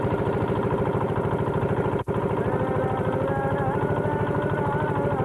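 An engine running steadily at a constant speed, its sound cutting out for an instant twice.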